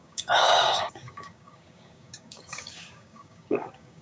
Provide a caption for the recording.
Sound effects > Other
I drank water
I was thirsty long ago, I record with the computer
gurgle, teen, water, teenage, drinking